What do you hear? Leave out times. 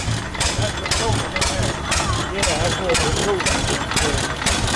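Antique hit-and-miss stationary engines with heavy flywheels running, a quick, continuous string of sharp firing pops and knocks, with voices in the background.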